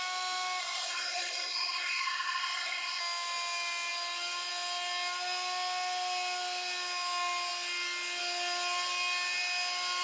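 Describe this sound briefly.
Handheld electric router running at a steady high whine while cutting into a round wooden panel.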